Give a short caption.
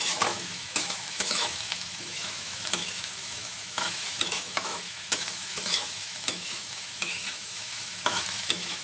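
Metal spatula stirring and scraping chopped onions and ground spices frying in mustard oil in a metal kadhai: a steady sizzle with irregular scrapes and clinks of the spatula against the pan.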